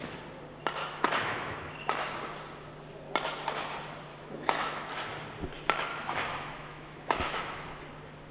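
Badminton racket strikes on a shuttlecock during a rally: a sharp crack about once a second, each echoing in a large indoor hall, over a steady low hum.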